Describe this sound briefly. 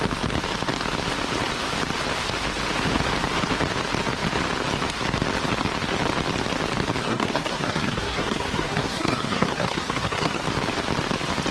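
Heavy rain falling steadily, an even, unbroken hiss of drops.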